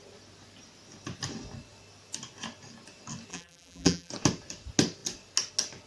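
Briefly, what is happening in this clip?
Lock pick clicking and scraping against the pins of a brass Arrone pin-tumbler cylinder lock under tension.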